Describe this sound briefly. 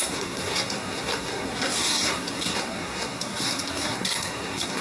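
Lay's potato chips crunching as they are bitten and chewed.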